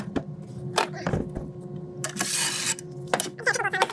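Light clicks and knocks of a cordless impact driver and gloved hands handling the floor-panel bolts, with a brief rustling hiss about two seconds in.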